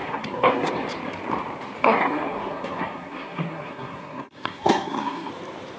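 Tennis ball struck by rackets during a rally in an indoor tennis hall: sharp pops about once a second, each ringing on in the hall's echo.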